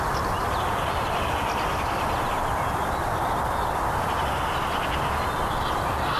In den Klostergärten, Limburg an der Lahn, Deutschland - Fernes Rauschen A3 und ICE
In den Klostergärten, Sonntag. Im Hintegrund rauscht die A3 und donnert der ICE.